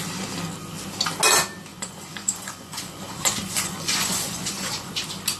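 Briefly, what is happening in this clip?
Kitchenware clinking on a counter.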